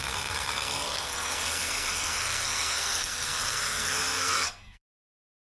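Cordless hammer drill boring into an old brick wall, running steadily and cutting off suddenly about four seconds in.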